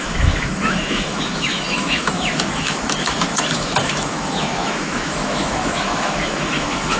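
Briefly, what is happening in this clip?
Outdoor ambience of small birds chirping and calling in the background.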